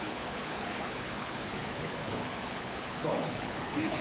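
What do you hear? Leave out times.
Steady, even hiss of room background noise.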